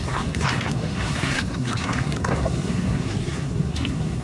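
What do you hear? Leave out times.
Shallow water splashing and sloshing in short irregular spells.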